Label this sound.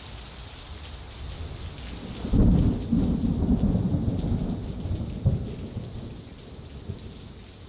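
thunder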